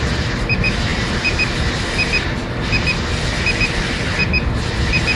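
Vinmetrica SC-300 SO2 analyzer beeping in short double beeps, about one pair every three-quarters of a second, over a steady low hum. The beeping is the analyzer's endpoint signal in a sulfur dioxide titration: the beeps are counted, and more than 20 means the titration is finished.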